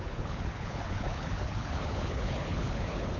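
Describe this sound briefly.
Wind buffeting the microphone over the steady wash of breaking sea surf.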